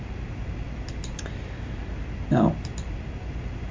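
Sharp clicks at the computer as the presentation slide is advanced: three quick clicks about a second in, then two more just before three seconds.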